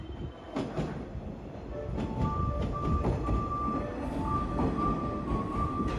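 A JR 115 series electric train pulls into the platform and runs close past, rumbling, its wheels clicking over the rail joints. From about one and a half seconds in, a high steady squeal comes and goes as the train slows.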